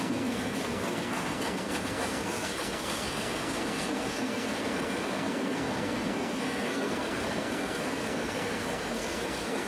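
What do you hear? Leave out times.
Freight cars of a passing freight train rolling by close at hand: a steady, loud rolling noise of steel wheels on rail with faint, brief high-pitched wheel squeals now and then.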